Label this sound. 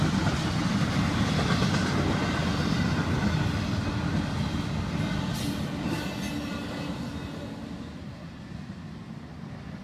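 freight train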